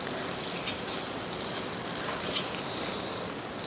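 Margarine melting in a stainless steel pot, sizzling faintly and steadily.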